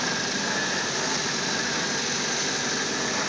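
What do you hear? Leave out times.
Electric concrete floor grinder with a diamond disc running steadily, grinding paint off a concrete floor.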